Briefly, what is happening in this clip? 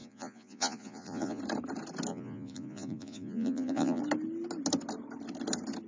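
Quick clicks and rattles of cable connectors and wires being handled and plugged into a Dell OptiPlex GX270 motherboard, the footage sped up.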